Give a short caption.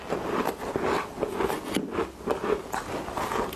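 Powdery freezer frost crunching and crackling as it is grabbed by hand and bitten and chewed: a dense, continuous run of crisp crunches.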